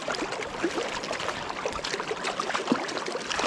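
River water running and splashing close by, with many small irregular splashes and trickles.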